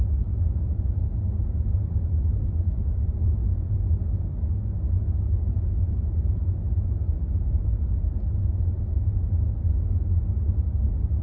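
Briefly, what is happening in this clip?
Steady low rumble of a car heard from inside the cabin while it drives on a snow-covered road: engine and tyre noise.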